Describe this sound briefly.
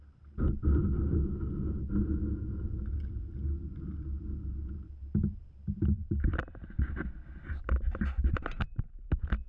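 Plastic kayak gliding on calm water with faint paddle and water noise.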